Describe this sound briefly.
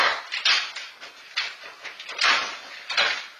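Plastic dog travel crate scraping and bumping across a hardwood floor as a dog underneath pushes it around.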